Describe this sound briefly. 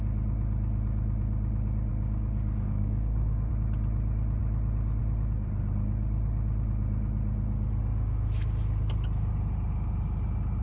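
A 2004 Dodge Ram's 5.9 Cummins inline-six turbodiesel idling steadily while still cold, just after a start at about 4°F with no block heater, heard from inside the cab.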